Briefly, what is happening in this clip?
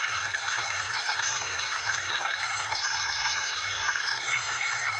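Flowing water, like a stream, with birds chirping over it: a nature-sounds background track.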